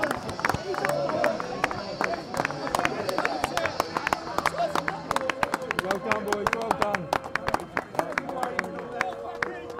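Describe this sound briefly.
Footballers shouting and cheering together in celebration close to the microphone.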